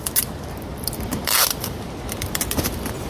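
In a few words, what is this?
packing tape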